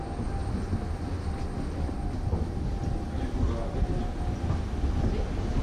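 Steady low rumble with a faint steady whine above it: airport apron and aircraft noise heard inside a glass-walled jet bridge, mixed with footsteps of people walking along it.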